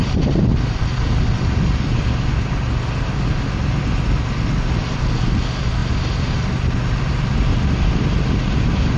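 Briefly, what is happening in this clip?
2018 Triumph Bonneville T120's 1200 cc parallel-twin engine running at a steady cruise, with wind rushing past.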